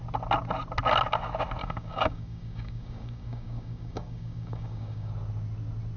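Plastic K'nex catapult parts clicking and rattling as it is handled, ending in one sharp knock about two seconds in. After that only a steady low hum remains, with a few faint clicks.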